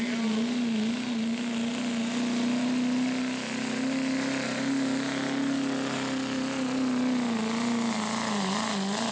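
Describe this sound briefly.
Chevrolet Silverado's Duramax diesel engine running flat out under heavy load as the pickup pulls a weight-transfer sled.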